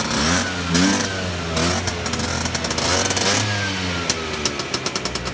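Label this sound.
engine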